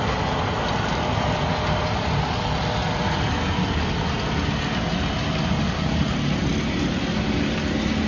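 HO scale model Great Northern diesel locomotive running along the layout, a steady, engine-like low rumble and hum that grows slightly stronger near the end.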